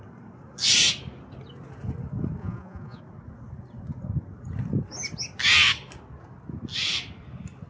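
Steller's jay giving harsh, rasping squawks, three calls spread over several seconds, with a few faint high chirps between them.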